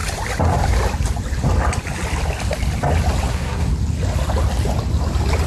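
Small waves lapping softly on a pebbly beach, with a steady low rumble of wind on the microphone.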